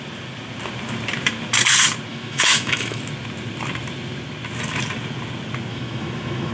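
Handling noises from a 1:1 scale replica AK-47 and its packaging: a short scraping rustle about one and a half seconds in, then one sharp click, the loudest sound, with a few faint small clicks and rustles around them.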